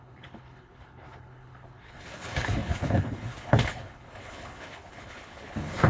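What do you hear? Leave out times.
Black plastic garbage bag rustling and crinkling as it is lifted, shaken and opened.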